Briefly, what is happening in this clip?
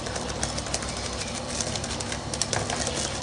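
Small makeup sponge dabbing acrylic paint through a stencil onto a paper journal page: faint, irregular soft taps and ticks, over a low steady hum.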